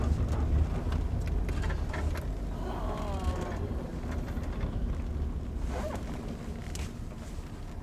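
Camper van's engine and road rumble heard from inside the cab, a steady low rumble that eases off as the van slows into a parking spot.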